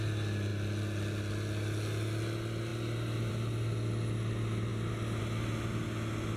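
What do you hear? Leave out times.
Challenger MT765C rubber-tracked tractor's diesel engine running under load while pulling a Väderstad TopDown cultivator through the soil.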